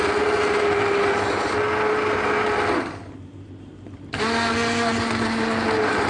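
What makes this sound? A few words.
immersion blender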